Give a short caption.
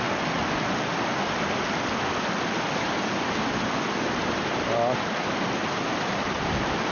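Shallow river rapids: water rushing steadily over broad, flat bedrock shoals.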